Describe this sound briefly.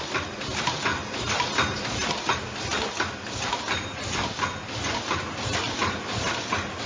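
Paper soup-bowl forming machine running at production speed: a rapid, steady clatter of clicks and knocks from its rotating turret and forming stations, over a low motor hum.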